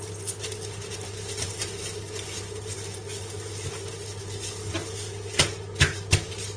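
Plastic cling film crinkling and rustling as hands wrap and fold it tightly around a fish fillet, with a few sharp clicks about five and a half to six and a half seconds in, over a steady low hum.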